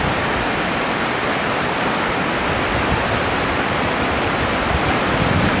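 Steady outdoor rushing noise, even and unbroken, with no bird call or other distinct sound.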